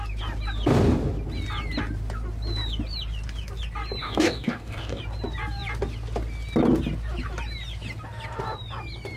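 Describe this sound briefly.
Animals calling: a steady run of short, high, falling chirps, broken by four louder, lower calls or squawks scattered through.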